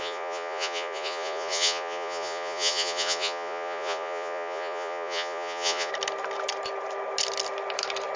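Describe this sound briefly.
Intermittent metal clinks, scrapes and rattles of hand tools working on a car's front suspension arm bush and bolts, over a steady background hum.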